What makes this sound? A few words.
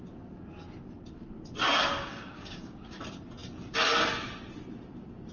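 cable tray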